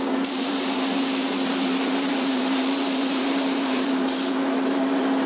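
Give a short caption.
Compressed-air paint spray gun hissing steadily while spraying paint, over a constant low hum typical of a paint booth's ventilation fan.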